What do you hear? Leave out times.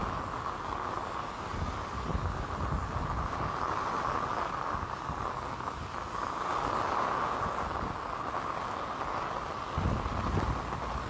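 Steady rain falling on a clear umbrella and on wet pavement, with a low, uneven rumble of traffic on the wet roads underneath.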